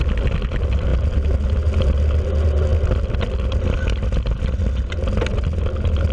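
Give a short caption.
Mountain bike riding fast on a dirt forest track, recorded by a camera on the bike: steady wind rumble on the microphone with tyre noise and frequent small rattles from the bike jolting over the ground.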